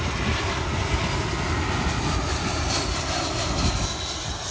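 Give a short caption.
Twin jet engines of an Airbus A320 passing low overhead on final approach to land.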